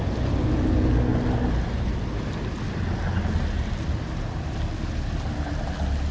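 Wind rumbling on the microphone, with the hum of a motor that fades out about one and a half seconds in.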